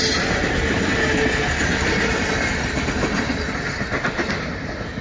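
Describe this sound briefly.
Freight train of railroad tank cars rolling past close by, wheels clacking over the rail joints, with a thin steady whine from the wheels on the rail.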